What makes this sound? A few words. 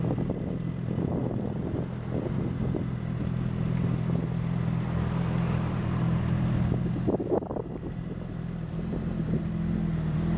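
motorcycle engine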